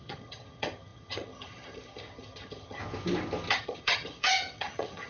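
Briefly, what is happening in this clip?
Sheet-metal T8 tube light fixture being pushed up and fitted to the ceiling: a string of scattered clicks and knocks.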